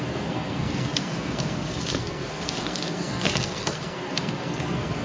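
Steady low machine hum, with a few faint clicks and rustles over it.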